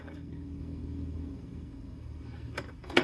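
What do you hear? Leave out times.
An open metal tin of coffee capsules being handled.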